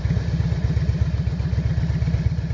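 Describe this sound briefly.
Harley-Davidson Street Glide's V-twin idling loudly and steadily through Bassani Boom Cans exhaust.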